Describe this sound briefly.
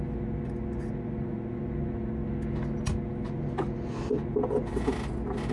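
Steady low hum from a running machine in a violin-making workshop, with a few small clicks as tools and small fiddle parts are handled.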